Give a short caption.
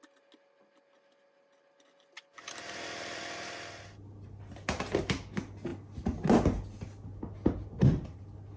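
Kitchen handling sounds in several short takes: a baked sponge cake sheet being torn and broken into pieces.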